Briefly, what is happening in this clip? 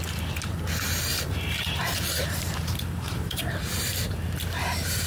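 Close-up eating sounds of fried catfish: crisp fish being pulled apart by hand and chewed, heard as scattered wet clicks, smacks and crackles.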